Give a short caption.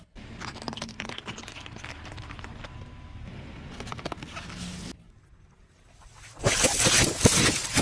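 Car tyre rolling over and crushing plastic objects, with loud cracking and crunching.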